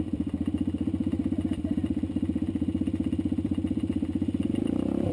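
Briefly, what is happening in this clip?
Dirt bike engine running steadily while being ridden, heard close up from the bike itself, with small surges in the throttle.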